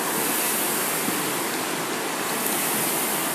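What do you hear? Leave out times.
Rowing machine's fan flywheel whirring.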